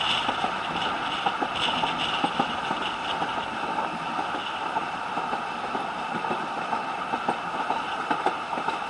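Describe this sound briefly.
Isle of Man Steam Railway narrow-gauge carriage running along the line, heard from inside the compartment.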